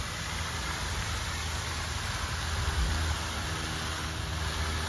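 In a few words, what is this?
fountain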